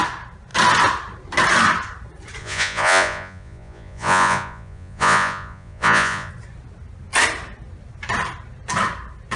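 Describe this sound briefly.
A wide steel drywall taping knife swiped again and again across wet joint compound on the ceiling, knocking down and blending skip trowel texture.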